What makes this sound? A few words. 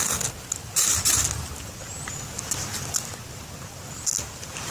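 ferro rod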